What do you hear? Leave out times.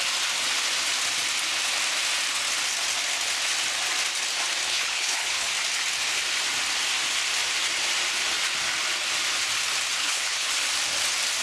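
Several Lionel O-gauge toy trains running at once on three-rail tinplate track.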